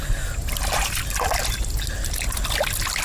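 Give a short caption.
Bare hands digging and scooping through wet mud in shallow muddy paddy water to hunt for eels: irregular splashes, sloshing and squelches.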